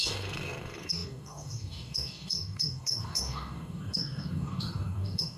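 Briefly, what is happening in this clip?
Lovebird calling in long strings of short, high chirps that come thick and fast in places.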